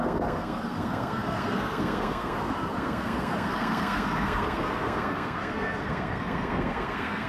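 Twin-engine jet airliner on final approach with its landing gear down, its engines giving a steady rushing rumble. About halfway through, a thin high engine whine comes in over the rumble.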